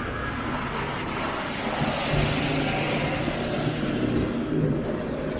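City street traffic: cars and other vehicles passing, a steady low engine and tyre rumble.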